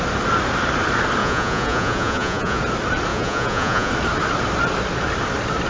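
Baitcasting reel being cranked steadily, its gears giving a continuous even whir as line is wound in.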